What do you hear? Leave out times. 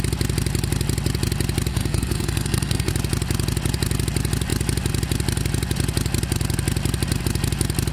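Harley-Davidson Iron 883's air-cooled V-twin idling steadily through its stock exhaust.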